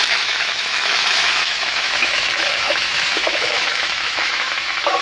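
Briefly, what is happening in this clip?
Cooked rice being stir-fried into sinangag (Filipino fried rice) in a hot metal pan: steady sizzling, with the spatula clicking and scraping against the pan as it turns the rice.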